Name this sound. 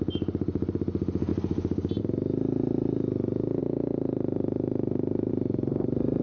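motorcycle engine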